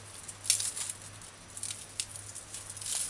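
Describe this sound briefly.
Kitchen knife trimming and peeling scallions on a countertop: scattered short cuts, snaps and rustles as leaf tips are cut off and dead outer leaves stripped away. A faint steady low hum runs underneath.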